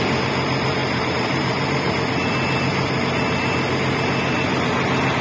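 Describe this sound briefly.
Heavy diesel engines running steadily as a Komatsu PC200 excavator loads onto a Nissan Diesel self-loader truck.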